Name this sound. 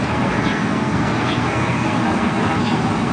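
bird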